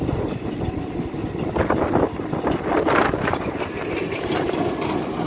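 Tram running with a steady rumble. Brief louder noises come about two seconds in and again about three seconds in.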